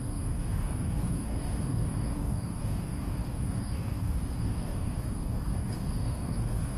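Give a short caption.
Evening chorus of insects: a steady, high-pitched, unbroken drone, over a low background rumble.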